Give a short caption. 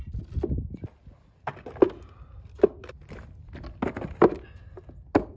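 Concrete cinder blocks being set down and shifted on weathered wooden boards, giving a series of sharp knocks and scrapes, with footsteps crunching on gravel between them.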